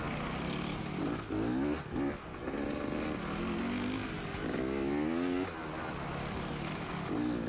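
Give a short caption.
Beta 300 two-stroke enduro motorcycle engine under hard riding, revving up and falling back again and again, with short throttle cuts between the climbs.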